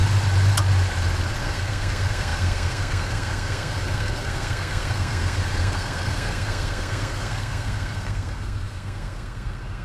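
A 1977 Chevy C10 engine with a lumpy cam idling, with a sharp click about half a second in as the air-conditioning compressor clutch engages. Right after the click the deep low idle note weakens, as the compressor load drags the idle down by about 300 rpm. A faint steady whine runs underneath.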